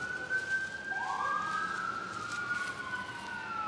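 Emergency-vehicle siren wailing: the pitch sweeps quickly up and then sinks slowly, over and over, with the sweeps overlapping.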